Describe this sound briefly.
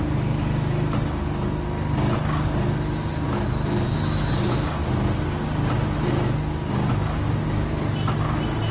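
Steady low hum of a running motor.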